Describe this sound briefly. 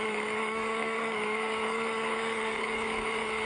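Traxxas Slayer 4x4 RC truck's nitro engine running, heard from a camera mounted on the truck.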